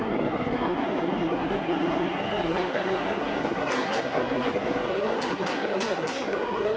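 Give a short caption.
New York City Subway L train pulling into an underground station. The wheels rumble on the rails while whining tones fall in pitch as it slows.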